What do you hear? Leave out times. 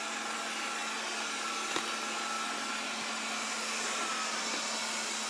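Proscenic 820S robot vacuum running as it moves across a hardwood floor: the steady whir of its suction fan and brushes with a faint high whine.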